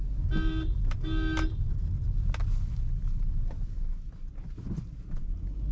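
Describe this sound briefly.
Low, steady engine and tyre rumble inside a Maruti Suzuki Ciaz's cabin as it creeps along at low speed. Short car-horn honks cut in.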